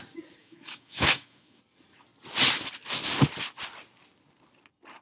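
Phone microphone rubbing against clothing and fabric as the phone is handled: a short rustle about a second in, then a longer, louder one around three seconds in.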